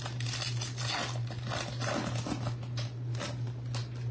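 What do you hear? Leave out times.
A 2024 Bowman Baseball hobby pack's wrapper being torn open and crinkled by hand.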